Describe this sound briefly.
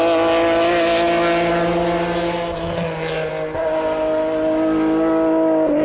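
Rally BMW M3 engine at full throttle.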